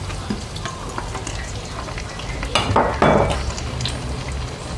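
Onions frying in oil in a nonstick frying pan, a steady sizzle, as diced raw chicken breast goes in and is stirred with a wooden spoon. A short burst of louder scraping and clatter comes about three seconds in.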